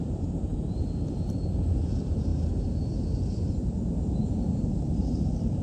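Outdoor ambience: a steady low rumble with a few faint, thin high calls coming and going.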